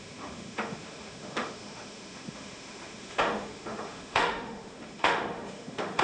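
Open-end wrench clinking on a steel nut and bolted steel plate as the bolt is tightened: sharp metallic clinks about once a second, louder from the middle on.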